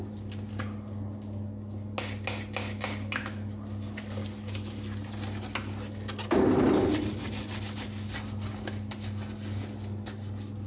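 Steady hum of a biosafety cabinet's blower, with gloved hands and a protective suit rubbing and rustling. A quick run of light clicks comes about two seconds in, and a louder rustle about six and a half seconds in.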